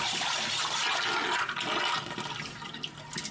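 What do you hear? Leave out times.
A full stainless-steel kitchen sink draining fast, water rushing down the drain in a whirlpool.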